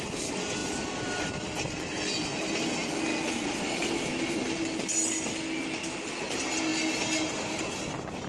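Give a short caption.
Wooden-bodied passenger carriages of a heritage steam train rolling past close by, their wheels clattering and rumbling on the rails.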